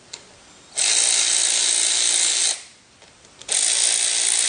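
Cordless power ratchet running a bolt in, in two runs of about two seconds each with a short pause between them.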